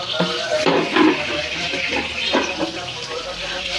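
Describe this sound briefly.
Aluminium cookware being washed by hand: several metal knocks and clatters as the pots are scrubbed with a soapy sponge and handled over a steel steamer tray, with water running from a tap.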